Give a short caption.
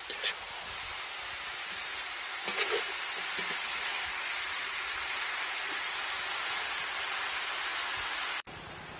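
Chicken pieces sizzling as they stir-fry in a large wok.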